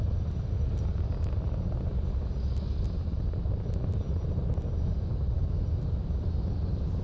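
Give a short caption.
Falcon 9 first stage's nine Merlin 1D engines at full thrust during ascent: a loud, steady, deep rumble with sparse crackle.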